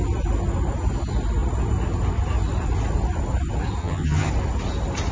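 Steady high-pitched insect trill, crickets or cicadas, over a low outdoor rumble.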